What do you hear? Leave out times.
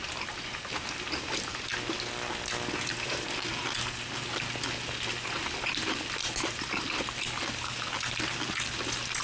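Pork sizzling on a tabletop Korean barbecue grill: a steady crackle with irregular sharp pops and a low hum, mixed with close chewing and mouth sounds from eating.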